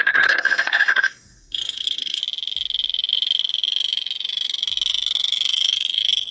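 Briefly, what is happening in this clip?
Strike Pro Flap Jack 75S sinking lipless rattlin lure heard underwater as it is retrieved: its internal rattles make a fast, dense, buzzing clatter.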